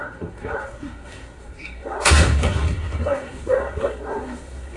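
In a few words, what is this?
bang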